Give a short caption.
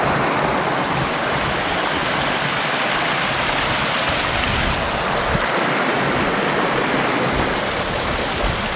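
Shallow mountain stream running over stones, a steady rush of water.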